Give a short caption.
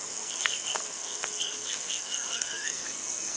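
Steady high-pitched drone of insects.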